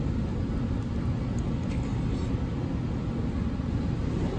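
Steady low background rumble of room noise, with a few faint clicks.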